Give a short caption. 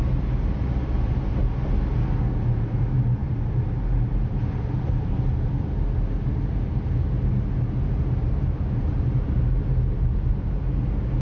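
A car driving, its engine and tyres making a steady low rumble as picked up by a dashcam inside the cabin.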